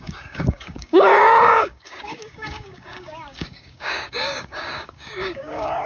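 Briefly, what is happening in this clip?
Kids running through the woods: footsteps thudding on the forest floor.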